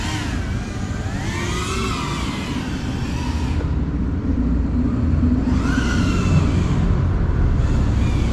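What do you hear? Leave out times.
GEPRC CineLog35 quadcopter, a ducted cinewhoop FPV drone, flying: its motors and propellers give a buzzing whine whose pitch swoops up and down with the throttle.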